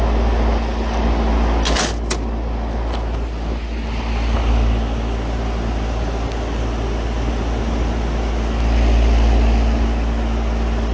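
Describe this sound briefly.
Steady drone of running refrigeration condenser fans, with a deep rumble and a low electrical hum.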